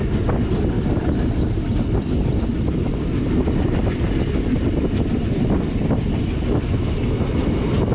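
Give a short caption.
Passenger train running along the track, heard on board: a steady rumble, with the wheels clicking over rail joints.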